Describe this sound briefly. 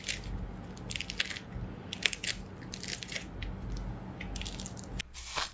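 Hands squeezing, stretching and poking slime, giving rapid irregular crackling and popping clicks.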